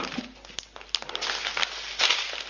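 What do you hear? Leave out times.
Plastic packaging crinkling and rustling as it is handled.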